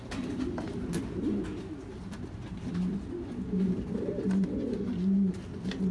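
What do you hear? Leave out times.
Norwich cropper pigeon cooing with its crop puffed out while bowing and turning in display.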